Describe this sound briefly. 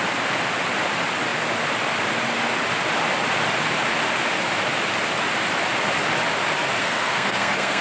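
Waterfall in tropical forest pouring onto rocks close by: a steady rush of falling water that doesn't change.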